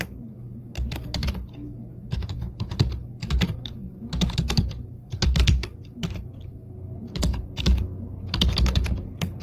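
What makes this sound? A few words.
computer keyboard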